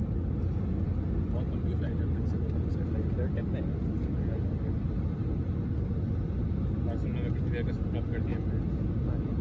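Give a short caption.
Steady, loud, low rumble of Airbus A320 cabin noise heard beside the wing: the engines and the airflow over the airframe.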